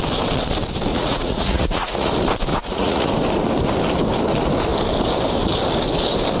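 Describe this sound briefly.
Wind buffeting a body-worn camera's microphone, a steady rushing noise.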